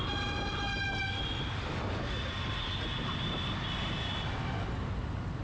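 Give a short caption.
Riding a Yamaha R15M motorcycle through dense city traffic: a steady rumble of engine and road noise.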